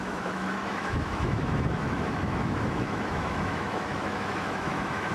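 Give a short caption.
Kominato Railway KiHa 200 diesel railcar running at speed, heard from inside the car: a steady drone of engine and wheels on the rails.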